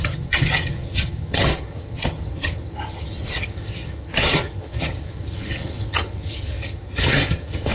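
Footsteps and movement on dry straw and twigs: irregular crunches and rustles, about one or two a second.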